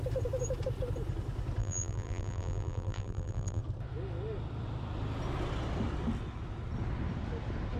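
Benelli TRK 502 parallel-twin motorcycle engine running steadily at low speed, heard as a low rumble mixed with wind noise on the helmet-mounted microphone.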